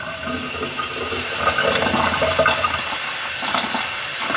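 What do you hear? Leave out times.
Kitchen mixer tap running into a stainless steel measuring cup, filling it with water.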